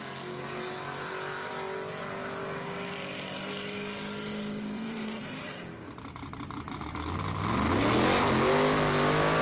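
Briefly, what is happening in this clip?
Drag race car engines at the strip: several full-throttle runs, each with the engine note climbing as the car accelerates, cut together with quieter stretches of engine running in between.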